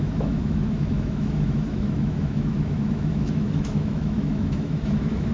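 Steady low hum with a couple of faint ticks about halfway through.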